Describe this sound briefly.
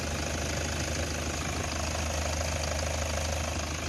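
Toyota Hilux 1KD-FTV four-cylinder turbo-diesel idling steadily, running fine with its new turbocharger and boost control solenoid fitted and the P0045 code cleared.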